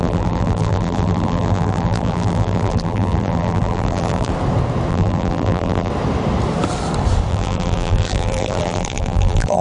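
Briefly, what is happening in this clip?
Wind rumbling on the microphone over sloshing water.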